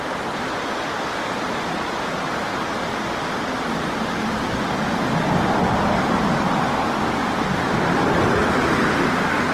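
Shallow mountain stream rushing over rocks, a steady hiss of water. A louder rumble swells up about halfway through and fades toward the end.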